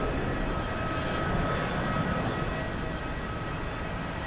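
Twin-engine jet airliner climbing out after takeoff: a steady roar of the jet engines with a thin high whine on top, easing off slightly toward the end as it pulls away.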